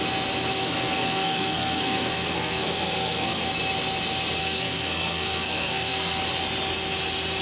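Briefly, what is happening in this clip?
2008 Mazak QTN-250MSY II CNC lathe running: a steady mechanical whir with a steady whine, as the spindle turns a brass part with coolant spraying.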